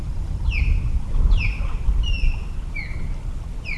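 A bird calling: a series of about six short notes, each sliding down in pitch, repeated a little more than once a second. Underneath is a steady low rumble of wind on the microphone.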